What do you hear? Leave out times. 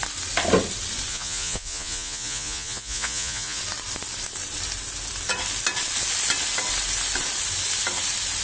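Chopped onion and green chillies sizzling in hot oil in a nonstick kadai, with scattered small pops and ticks. A spoon stirs them, scraping the pan now and then.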